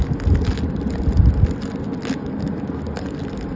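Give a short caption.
Foil-lined plastic snack wrappers of mini wafer rolls crinkling and crackling as hands tear them open at the seam and handle them, with many small snaps.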